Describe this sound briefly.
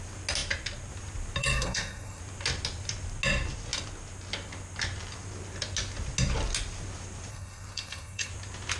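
Breaker bar with a 17 mm socket being fitted to and turned on a car's wheel bolts to loosen them: irregular metallic clicks and clanks.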